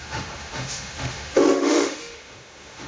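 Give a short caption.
Steam locomotive hissing and chuffing in irregular strokes.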